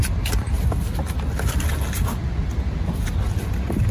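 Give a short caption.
Kittens scrabbling inside a cardboard box, their claws and paws scratching and tapping on the cardboard in irregular light scratches and ticks, over a steady low rumble.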